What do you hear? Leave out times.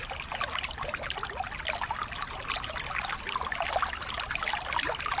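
Water heard underwater: a steady hiss thick with small crackling clicks and pops.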